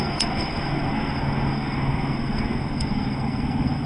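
Steady low hum of a vehicle engine running, holding one pitch, with a single sharp click about half a second in.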